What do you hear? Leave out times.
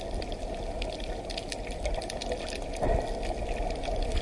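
Underwater ambience picked up by a submerged camera on a coral reef: a steady rush of water noise with scattered sharp clicks and crackles.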